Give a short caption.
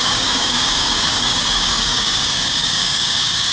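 Steady, high-pitched insect chorus that the uploader calls locusts, buzzing without a break, over a low rumble.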